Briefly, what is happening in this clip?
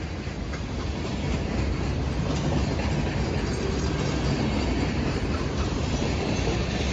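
Freight cars of a CSX freight train rolling past on a curve: steady rumble and clatter of steel wheels on the rails, with wheel squeal against the curved rail coming and going.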